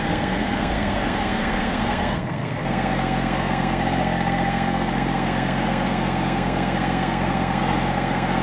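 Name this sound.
tractor engine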